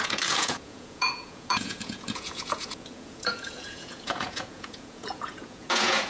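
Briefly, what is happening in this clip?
Glass kitchenware clinking, some clinks ringing briefly.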